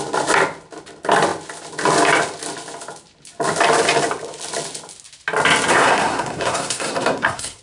DRAGGING CHAIN
For the 2021 version of Christmas Carol I recorded myself dragging and dropping and rattling a number of heavy chains. During the Marley Scrooge scene I would clip out segments from these recordings for the chain sounds.